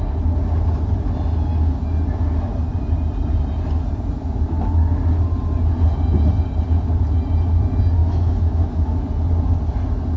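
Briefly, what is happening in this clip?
Steady low rumble of a 25G passenger coach running along the rails at speed, heard from inside the carriage.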